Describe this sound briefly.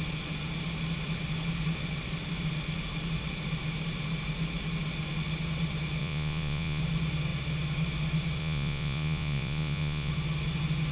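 A light training aircraft's engine and propeller drone steadily in cruise, heard inside the cockpit. The tone is even and constant, with a deep hum and a fainter high whine over it.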